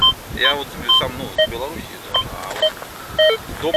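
Fortuna Pro2 metal detector giving short beeps of different pitches as its coil sweeps the ground: high and middle-pitched beeps in the first half, then a run of low beeps near the end. It is running with sensitivity at maximum and no discrimination masks or filters.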